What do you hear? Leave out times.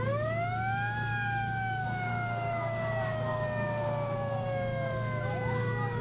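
Fire engine siren wailing.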